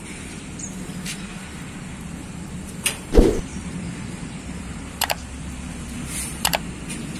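A few sharp clicks and knocks over a low steady background, the loudest a thump about three seconds in, followed by two quick double clicks later on.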